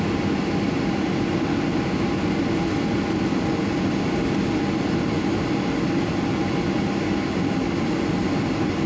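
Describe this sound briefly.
Cabin noise of a Boeing 737-300 on approach, heard beside the wing: its CFM56-3 turbofan engines running steadily under the rush of airflow, with a few steady tones over the noise.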